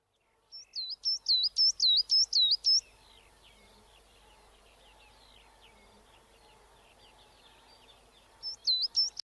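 Coal tit singing: a quick run of high, repeated notes, each sliding downward, for about two seconds. A shorter run starts near the end and cuts off abruptly.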